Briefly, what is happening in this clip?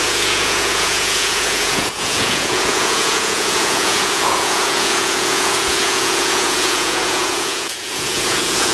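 Spray polyurethane foam gun hissing steadily as compressed air blows the two-component isocyanate and polyol mix onto the floor.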